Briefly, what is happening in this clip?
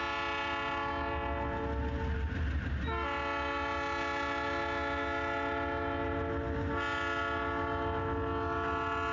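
Diesel freight locomotives, a GE B39-8E and an EMD GP38, rumbling as they approach.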